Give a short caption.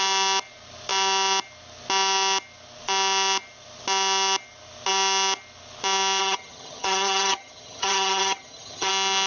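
Pulsed AC TIG arc from an Everlast 210 EXT welding 0.060-inch aluminium sheet.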